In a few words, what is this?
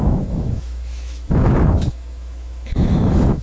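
breathing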